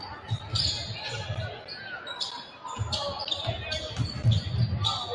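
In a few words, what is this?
basketball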